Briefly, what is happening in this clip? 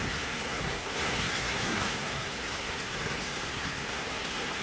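Shallow stream water flowing and splashing steadily over gravel, with a small spill of water pouring in.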